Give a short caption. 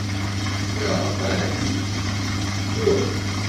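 Aquarium pump or filter running: a steady low hum with water moving.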